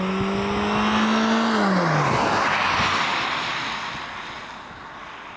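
A car passing by at speed: its engine note holds steady as it approaches, drops in pitch as it goes past about one and a half seconds in, and its tyre and road noise then fades away into the distance.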